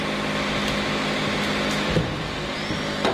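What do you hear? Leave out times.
Wood-Mizer LT70 Super Wide bandsaw mill sawing through a cedar log: a steady machine hum under the hiss of the band blade in the wood, with a few sharp knocks.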